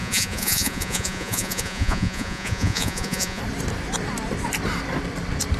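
A cooked prawn being peeled and eaten: a scattering of sharp clicks and crackles from shell and mouth, over a steady low rumble.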